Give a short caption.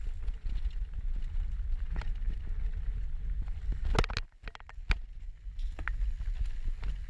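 Wind buffeting an action camera's microphone as a bicycle rides fast along a rough dirt forest trail, with knocks and rattles from the bike over the ground.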